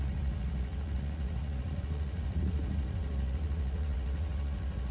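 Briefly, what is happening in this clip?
Diesel engine of a tanker lorry idling steadily: a low rumble with a steady higher hum over it.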